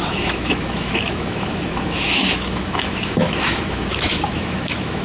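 Close-miked chewing of a mouthful of pizza: soft, wet mouth clicks and smacks, scattered and irregular, with one louder short rustle about two and a half seconds in.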